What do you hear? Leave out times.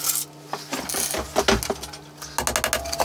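Hammer driving a small nail through a 12 mm MDF panel into the box side below.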